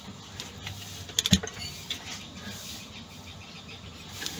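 A few short, sharp metallic clicks about one and a half seconds in, and again near the end, from wrenches working the flywheel nut of a two-stroke three-wheeler engine as it is tightened.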